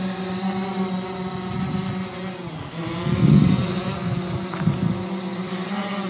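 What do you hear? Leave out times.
DJI Phantom 4 quadcopter's propellers humming.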